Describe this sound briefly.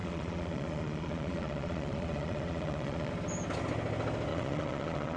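Small diesel engine (about 9–10 hp) of a compact yard loader starts and runs in the cold.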